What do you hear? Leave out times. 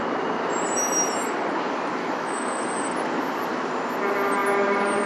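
City street traffic noise with an elevated subway train and hybrid-electric city buses passing.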